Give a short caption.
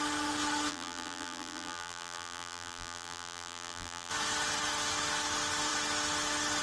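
Router spindle of a homemade CNC running steadily as its V-bit engraves lettering into a wooden board, a steady whine over a wide hiss, with a vacuum hose drawing off the dust at the bit.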